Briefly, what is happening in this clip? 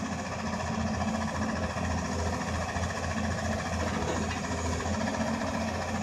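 Doosan DX300LC excavator's diesel engine running steadily under hydraulic load as the rock drill mast on its boom is swung and the machine slews.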